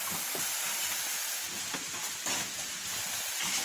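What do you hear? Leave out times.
A herd of cattle crowded in a wooden corral, shuffling and knocking against one another and the rails, with scattered hoof clicks and knocks.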